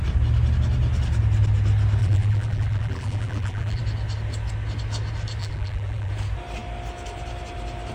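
Cotton swab rubbing and scratching over the scaled surface of a cast artificial canvasback duck foot, wiping thinned black paint off to antique it: a run of faint quick scratches. A low steady hum sits underneath and stops near the end.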